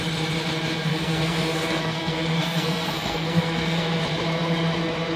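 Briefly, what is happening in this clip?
Container freight train's wagons rolling past at speed: a steady rolling rumble of steel wheels on the rails, carrying a hum of several steady tones.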